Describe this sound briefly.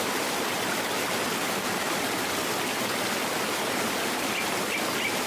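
Steady rush of running water with short, high bird chirps and tweets scattered over it, in small clusters.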